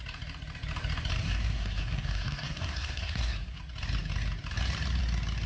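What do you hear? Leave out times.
1977 Dodge B200's 318 V8 running through its performance exhaust with a deep rumble, the revs rising and falling several times as it is given throttle in gear. The van does not move yet: its brakes are sticking.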